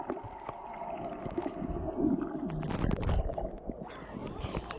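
Muffled underwater sound on a camera held below the surface: low gurgling and rumbling with a steady hum. About three seconds in, the camera breaks the surface with a loud splash, followed by the open-air splashing of swimmers in the sea.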